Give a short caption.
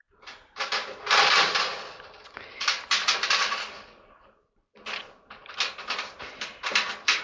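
The coiled wire of a clothes dryer's heating element scraping and rattling against the sheet-metal heater pan as it is worked into place.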